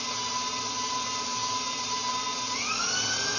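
Electric stand mixer running, beating cream cheese and sour cream in its steel bowl: a steady motor whine that rises to a higher pitch about two and a half seconds in as the speed is turned up.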